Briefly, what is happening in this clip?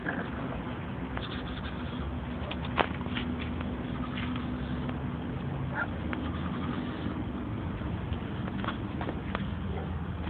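Pit bull puppies moving about on pavement.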